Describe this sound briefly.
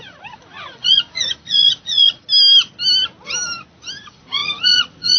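A puppy whining and yelping in rapid runs of short, high-pitched cries.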